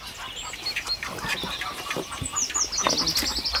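A small bird singing in the background: scattered high chirps, then a rapid trill of short falling notes, about eight a second, in the second half. Faint clicks and rustling sit underneath.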